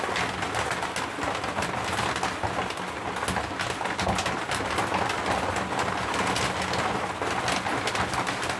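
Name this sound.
rain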